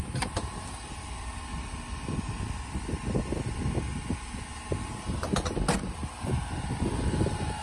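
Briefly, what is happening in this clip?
Wind buffeting the microphone: a gusty, uneven low rumble.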